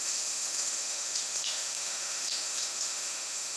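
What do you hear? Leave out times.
Garlic cloves and mustard seeds frying in hot oil in a kadai: a steady sizzle, with scattered sharp pops as the mustard seeds splutter.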